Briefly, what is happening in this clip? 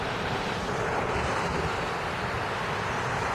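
Street traffic with buses and cars driving past: a steady rumble of engines and tyres.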